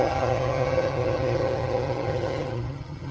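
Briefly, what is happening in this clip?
A BNSF freight locomotive's multi-chime air horn sounds two long blasts for a grade crossing.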